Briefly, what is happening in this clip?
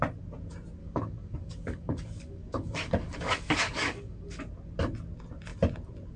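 Chickens pecking and scratching.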